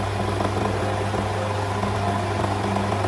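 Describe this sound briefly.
Sweety overlock machine (serger) running steadily at speed, stitching and finishing the curved edge of a fabric pocket as it is fed through.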